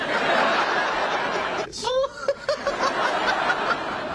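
Sitcom studio audience laughing, with a break about two seconds in. A man then laughs briefly in a few short syllables over the audience laughter.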